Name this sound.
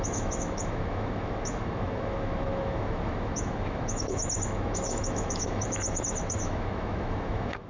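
cat toy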